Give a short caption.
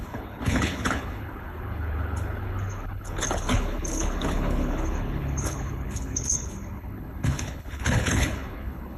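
Kittens batting hollow plastic toy balls on a tiled floor: irregular sharp clicks and clatters as the balls knock and roll on the tiles, some in quick clusters.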